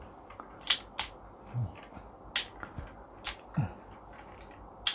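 Sharp plastic-and-metal clicks from the Ulanzi SK-04 aluminium tripod's leg-angle locks as the legs are moved down into another lock position: about half a dozen short clicks, irregularly spaced.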